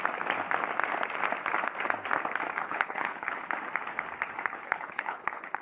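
A group of schoolboys clapping their hands in applause. The clapping is dense at first, thins to scattered claps and dies away near the end.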